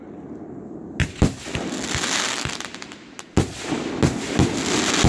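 Pyro King 16-shot Pyro Overdrive 500-gram firework cake firing and bursting its aerial shells: six sharp bangs, a close pair about half a second in and four more from past halfway, with crackling between them as the stars break.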